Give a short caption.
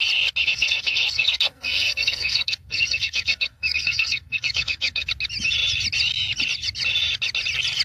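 Kingfisher nestlings begging in their burrow nest, a fast, continuous run of repeated high calls.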